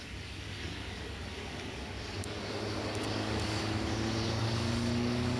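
Diesel train engine running under power, its note slowly rising in pitch and getting louder toward the end as the train picks up speed.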